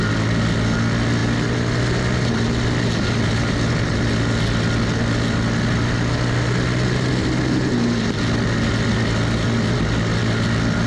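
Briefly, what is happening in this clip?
A champ kart's Animal-class single-cylinder racing engine running hard at race pace.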